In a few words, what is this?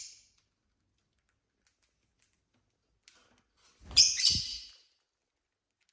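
lovebird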